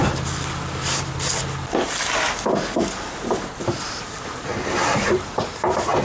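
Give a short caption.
A hand tool scraping and rasping across wood as an inlaid maple spline is trimmed flush with the foot of a table leg. Scattered single strokes come first.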